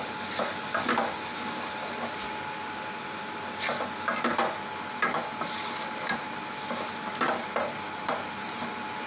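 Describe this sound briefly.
Wooden spoon stirring a thick onion-and-spice curry paste in a stainless steel pot, knocking against the pot's sides and base at irregular intervals over a steady hiss.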